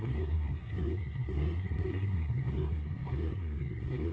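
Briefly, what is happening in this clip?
Car engine idling in a drift-event staging lane: a steady low rumble with an even pulse.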